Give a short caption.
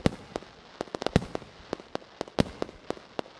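Aerial firework shells bursting.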